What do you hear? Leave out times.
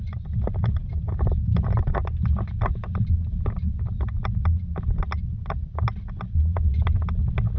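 Vehicle driving fast over a rocky dirt trail, heard from inside the cabin: a constant low rumble with rapid, irregular knocks and rattles from the rough ground.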